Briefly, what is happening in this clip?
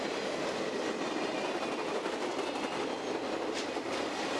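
Passenger cars of a passenger train rolling past at speed close by: a steady, loud rush and clatter of steel wheels on the rails.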